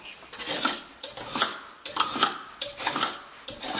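Utility knife blade scraping old silicone caulk out of the joint between a tile backsplash and a countertop, in a series of short scraping strokes.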